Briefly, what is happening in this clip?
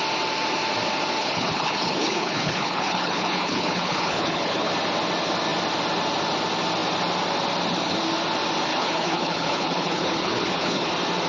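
Fly ash brick-making plant running: belt conveyors and a pan mixer giving a loud, steady mechanical noise that does not change.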